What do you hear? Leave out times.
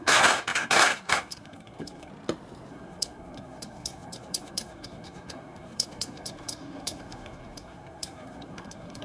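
Ratchet wrench clicking in quick runs and metal parts clinking against a Borg Warner T5 transmission case as its tail housing bolts are taken out.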